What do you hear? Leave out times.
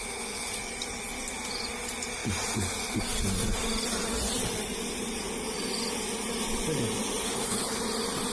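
A colony of honeybees buzzing steadily around a bare hand at their wooden hive box, a low even hum.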